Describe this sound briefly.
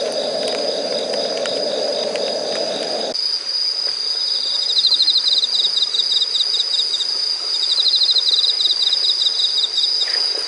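Night-time insect chorus of crickets and katydids: a steady high-pitched trill.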